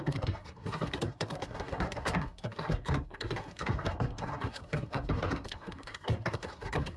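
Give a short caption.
Large hailstones drumming on a car's roof and windscreen, heard from inside the cabin: a dense, irregular stream of knocks and thuds.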